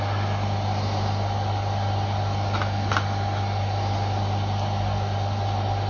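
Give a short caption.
Steady electrical hum and fan whir from the bench equipment while SMD pads are soldered, with a few faint ticks.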